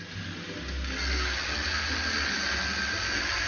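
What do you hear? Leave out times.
Electric angle grinder with a thin cut-off disc cutting into the metal casing of a Triumph Bobber catalytic converter: a steady high whine with the hiss of the disc biting into the metal.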